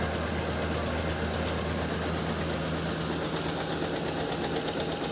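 Eicher 241 tractor's single-cylinder diesel engine running steadily, powering a flour-grinding mill.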